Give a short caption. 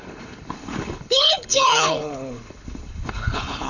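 Excited children's squeals and shrieks.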